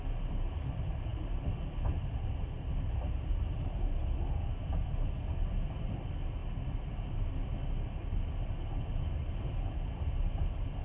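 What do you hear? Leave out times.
Steady rumble of a moving passenger train heard from inside the carriage, with occasional faint clicks.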